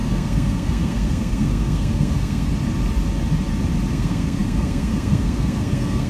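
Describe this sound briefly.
Steady running rumble of a moving electric suburban train heard from inside the carriage.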